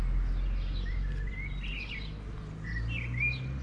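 Small songbirds chirping, with a couple of short rising whistled phrases in the middle, over a steady low rumble.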